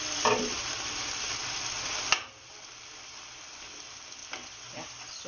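Chicken pieces sizzling in a pan as a spoon moves them about. The sizzle is loud for about two and a half seconds, then a sharp click cuts it down to a much quieter, steady sizzle.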